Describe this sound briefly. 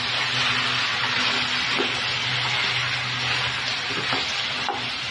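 Chicken pieces with carrots and potatoes sizzling in an uncovered pot: a steady hiss, with a few sharp clacks of a utensil against the pot as the food is stirred. A steady low hum runs underneath.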